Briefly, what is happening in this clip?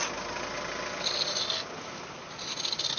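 Scissors cutting woven fiberglass cloth into strips.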